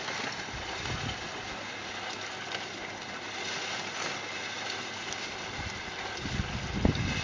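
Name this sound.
trommel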